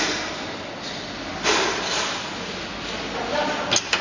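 Scraping and rustling from pliers and gloved hands twisting the replacement heat wire at the L-bar sealer's terminal. Two louder scrapes come, one at the start and one a little under two seconds in, and a sharp click comes near the end.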